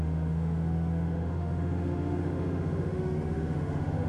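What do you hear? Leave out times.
Diesel engine of a VDL DB300 double-decker bus pulling hard under acceleration, heard from inside the saloon, with its Voith four-speed automatic gearbox. The bus is running in limp mode.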